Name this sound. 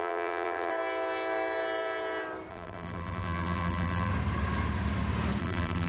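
train horn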